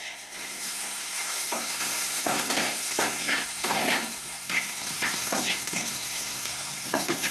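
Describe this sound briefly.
Chopped onions and green chillies sizzling in hot sesame oil in a clay pot, stirred with a spoon.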